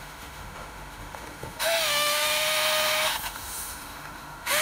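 Olympus Superzoom 120 Multi AF compact film camera's motorised zoom lens whirring out as the camera powers on: a steady whir of about a second and a half, then a second short whir near the end.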